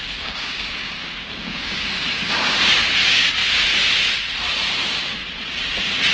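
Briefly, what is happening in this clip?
A steam locomotive, SNCF class 230 B, venting steam in a loud steady hiss from its cylinder cocks.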